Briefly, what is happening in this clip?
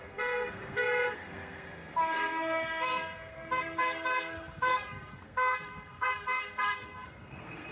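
Car horns of a vehicle convoy honking over and over in short and longer blasts, several horns at different pitches overlapping.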